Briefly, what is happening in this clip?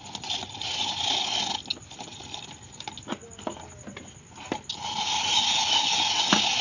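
Hand-cranked rotary vegetable shredder with a clear drum whirring as it is turned, shredding papaya.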